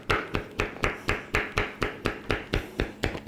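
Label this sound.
massage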